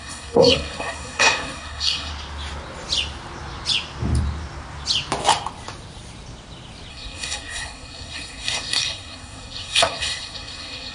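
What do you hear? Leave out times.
Kitchen knife cutting a green bell pepper on a wooden cutting board: scattered, irregular knocks of the blade against the wood.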